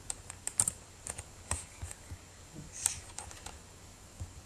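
Computer keyboard keystrokes and mouse clicks: a dozen or so sharp, irregularly spaced taps as digits are typed into a form designer's properties and buttons are selected.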